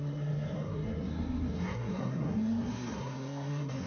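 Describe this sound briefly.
V6 race car engine heard from inside the cockpit, running hard at high revs.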